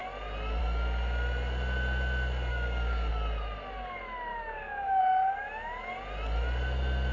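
Brushless DC motor running under an HPC series motor controller, giving a whine whose pitch follows the motor's speed. The whine rises as the motor speeds up, dips about four and a half to five and a half seconds in, and rises again near the end, over a low hum.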